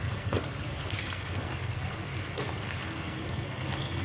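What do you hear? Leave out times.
Camel-meat keema frying quietly in a pot with a steady low hum, broken by a few sharp light knocks as pieces of raw potato are dropped in.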